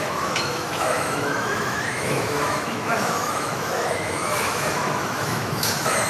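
Electric RC off-road buggies racing, their motors whining up and down in pitch as they accelerate and slow through the corners, with a sharp knock about five and a half seconds in.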